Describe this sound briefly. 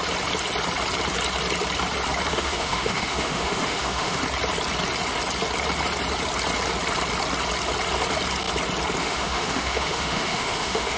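Creek water trickling and splashing steadily as it spills over a small rock ledge into a shallow pool.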